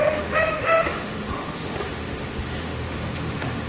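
A dog whimpering: three short, high-pitched whines in quick succession in the first second, then a fainter one.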